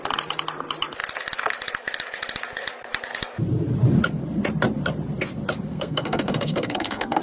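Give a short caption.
Metal palette knife tapping and squishing through thick wet acrylic paint, a fast run of sticky taps and clicks. It comes in three runs.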